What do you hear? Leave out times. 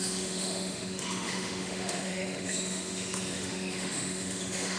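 Badminton hall ambience: rackets striking shuttlecocks with sharp clicks at irregular intervals across several courts, shoe squeaks on the wooden floor and children's voices, over a steady low hum.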